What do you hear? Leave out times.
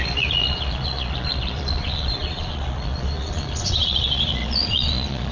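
Small songbirds chirping and twittering in many quick, high calls, in clusters that come and go, over a steady low background rumble.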